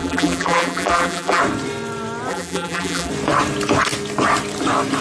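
Spatula stirring and scraping thick moong dal halwa cooking in ghee around a nonstick pan, in a run of uneven, sharp scraping strokes. A short wavering whine sounds faintly behind it about two seconds in.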